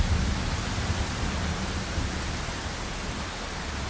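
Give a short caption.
Thunderstorm ambience.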